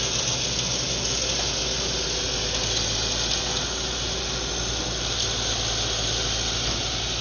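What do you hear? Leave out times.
Diesel engines of a hydraulic excavator and a concrete mixer truck running steadily, a constant low rumble with a broad hiss above it.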